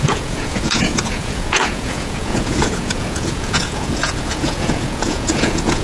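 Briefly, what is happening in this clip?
Scattered clicks, taps and light knocks of a screwdriver and hands working on the plastic housing and front panel of a small inverter welding machine.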